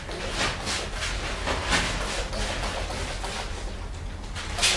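Hand-held trigger spray bottle squirting disinfectant onto a protective coverall and shoe covers in short hissing spurts at irregular intervals, several close together around two seconds in and a sharp one near the end.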